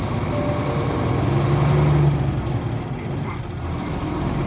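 Hino Blue Ribbon city bus engine running, heard from inside the passenger cabin. The engine note grows louder to about two seconds in, then drops, and a short hiss of air follows about three seconds in.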